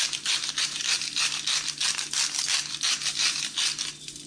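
Sea salt grinder being twisted by hand, a rapid run of gritty crackling clicks as the salt crystals are crushed, stopping about three and a half seconds in.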